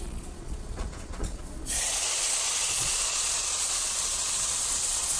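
A tadka of curry leaves and cumin in hot ghee and mustard oil sizzling faintly in a wok. About one and a half seconds in, a sudden loud, steady sizzle starts as the hot tempering hits the pot of kadhi.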